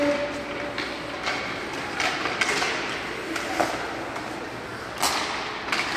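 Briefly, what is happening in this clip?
Youth ice hockey play echoing in a rink.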